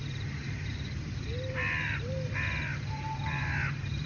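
Crows cawing: three short, harsh caws about a second apart, the first nearly two seconds in, over a low steady hum.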